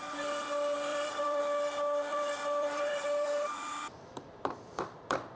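A sideways-mounted Makita trim router spinning at high speed, a loud steady whine with a hiss, which cuts off abruptly about three and a half seconds in. Then about five sharp taps from a small mallet striking wood.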